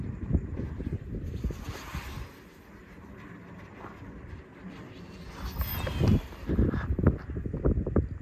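Wind buffeting the microphone in gusts, a low rumbling noise that eases off for a few seconds in the middle and picks up again near the end.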